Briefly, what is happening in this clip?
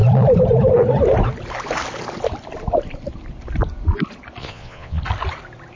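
Handheld air horn sounded underwater.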